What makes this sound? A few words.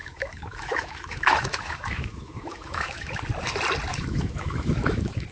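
fish splashing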